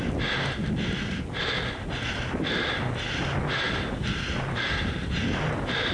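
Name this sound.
breathing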